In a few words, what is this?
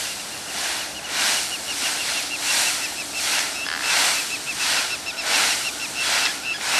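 wheat rustling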